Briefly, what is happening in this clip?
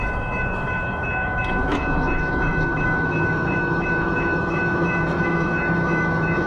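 Railroad crossing warning bell ringing steadily over a broad rumble.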